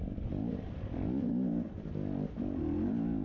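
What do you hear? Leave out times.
Dirt bike engine revving, heard from on board: its pitch climbs and falls again and again.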